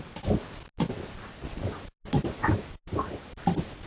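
Four faint, sharp clicks from a computer, about a second apart, some of them doubled, over near-silent room tone.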